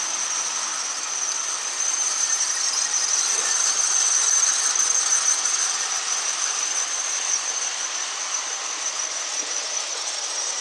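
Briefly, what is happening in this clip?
G-scale model train of about 50 cars pulled by three powered locomotives, running steadily along garden track.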